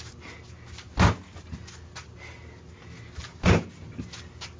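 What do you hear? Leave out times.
A freestanding heavy bag being struck hard.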